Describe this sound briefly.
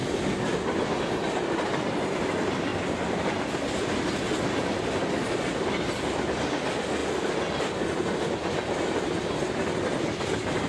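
Union Pacific freight locomotive's air horn sounding in several long blasts for the grade crossing.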